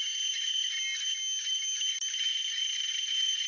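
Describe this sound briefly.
The 800 W spindle of a modified 3018 Pro CNC router, running with a steady high-pitched whine while its engraving bit cuts a design into an oak panel.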